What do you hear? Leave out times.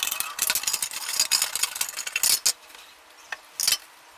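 Thin metal sheet being worked by hand.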